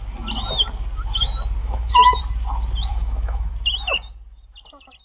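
African wild dog pack twittering during a kill: a run of short, high-pitched chirping squeaks that bend in pitch, with one louder call about halfway through. The calls stop a little after three and a half seconds in.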